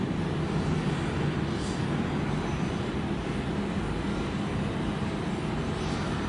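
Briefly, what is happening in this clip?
Steady jet aircraft engine noise: an unbroken low rumble with a hiss over it.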